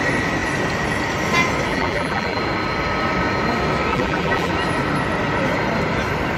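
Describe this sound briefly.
Busy hall background: many people chattering indistinctly over a steady hum.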